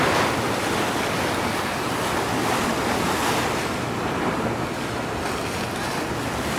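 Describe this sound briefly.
Small ocean waves breaking over a shallow reef and washing up the beach: a steady surf rush that swells with each breaking wave.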